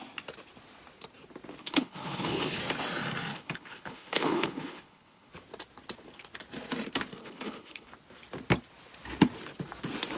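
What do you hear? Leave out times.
A cardboard box being opened by hand: packing tape tearing, cardboard flaps rustling and scraping in irregular bursts with sharp clicks.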